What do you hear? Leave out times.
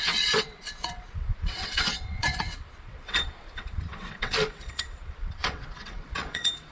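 Irregular metal clinks, knocks and scrapes of a small metal tent wood stove being handled and put together, its door, legs and stovepipe parts fitted by hand.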